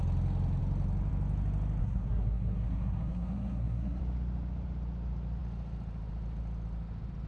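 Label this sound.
car engine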